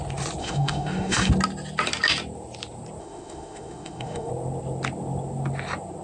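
Handling noise from a decorated cake-slice box being worked open and its clay slice pushed into a glass bowl: a few sharp crackles and clicks, loudest about one and two seconds in, then light scattered taps.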